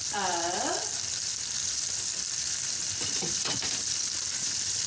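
Diced onion sizzling steadily as it sautés in melted buttery spread in a small skillet, with a couple of sharp clicks a little past the middle.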